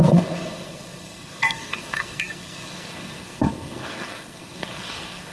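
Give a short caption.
Metal altar vessels being handled, as in the purification of the chalice after communion.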